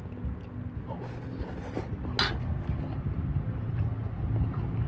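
Metal fork scraping and clinking on a ceramic plate, with one sharper clink about two and a half seconds in, over a steady low rumble.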